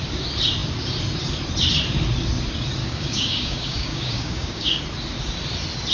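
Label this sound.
cat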